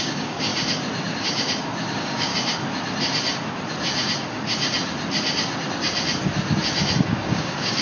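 Crickets chirping in a steady rhythm, about three chirps every two seconds, over a constant night-time hiss. A brief low rumble rises near the end.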